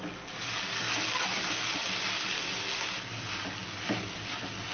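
Grated pumpkin and cabbage sizzling in a hot stainless steel pan as a wooden spatula stirs them, the steamed vegetables now cooking uncovered so their water dries off. The sizzle comes up about half a second in and holds steady, with a couple of light spatula scrapes against the pan near the end.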